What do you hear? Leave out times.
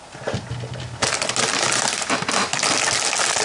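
A few faint clicks.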